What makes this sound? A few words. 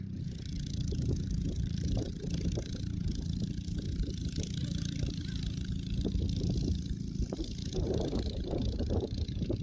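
aircraft engine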